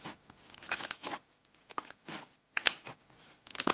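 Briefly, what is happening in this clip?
Pink fluffy slime being squeezed and poked by fingers, its trapped air bubbles crackling and clicking.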